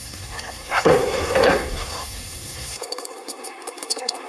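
A nylon spatula stirs potato cubes and chicken liver in a spice paste in a non-stick frying pan, scraping against the pan with two louder strokes about a second and one and a half seconds in. After that come quick small ticks and light sizzling.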